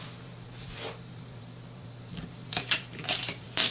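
A small hex driver clicking and clinking against the metal pinion gear and its set screw on a brushed RC motor's shaft. There is quiet at first, then about four sharp metallic clicks from a little before three seconds in.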